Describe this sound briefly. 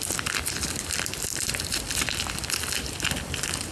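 Plastic piping bag full of foam beads crinkling and crackling as it is squeezed and handled, the beads squishing out into glue: a long run of quick, sharp crackles.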